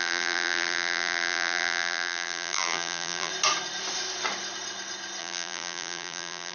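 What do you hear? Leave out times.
A stationary power tool running quietly, with a few sharp knocks of wood being handled.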